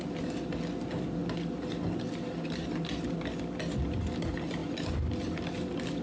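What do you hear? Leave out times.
Wire whisk clicking and scraping irregularly against a mixing bowl while a chunky filling with Oreo bits is whisked.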